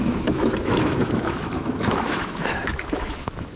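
Canoe being pushed off into the river: water splashing against the hull, with a few sharp knocks along the way.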